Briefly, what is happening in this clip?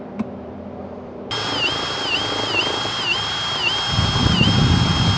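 Cordless drill drilling 1/8-inch rivet holes through a snorkel spigot flange into a plastic airbox.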